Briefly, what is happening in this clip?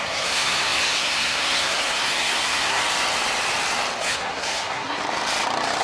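Engines of several demolition derby cars running together across the arena, a loud, steady din.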